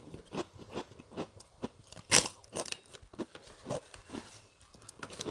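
Crunching and chewing of krupuk crackers with peanut sauce: a string of irregular sharp crunches, the loudest about two seconds in.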